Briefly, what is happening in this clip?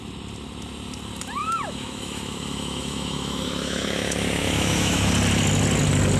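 Roadside traffic.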